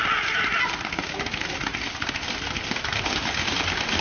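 A pair of racing buffalo splashing at a run through a flooded kambala track, with people shouting, loudest in the first second.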